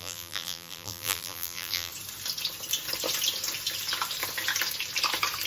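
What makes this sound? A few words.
deep frying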